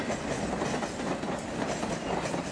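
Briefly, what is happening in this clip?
Ballast train passing close by: the diesel locomotive goes by first.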